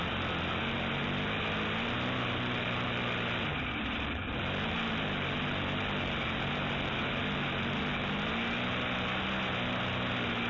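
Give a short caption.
Dirt modified race car's V8 engine at racing speed, heard loud from inside the cockpit.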